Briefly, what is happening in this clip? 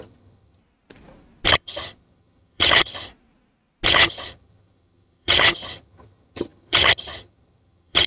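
Camera shutter firing again and again, taking photos.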